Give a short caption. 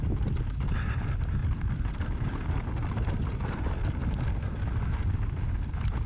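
Wind rushing over the camera microphone while a Trek Rail electric mountain bike rides down a rocky dirt trail, its tyres crunching over stones and the bike rattling with frequent small knocks from bumps.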